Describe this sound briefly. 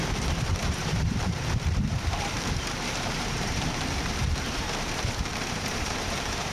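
Steady rain hissing.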